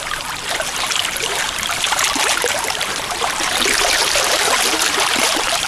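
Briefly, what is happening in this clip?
Small waves lapping and trickling over a flat rock shoreline shelf, a fine splashing that swells and fades in gentle surges.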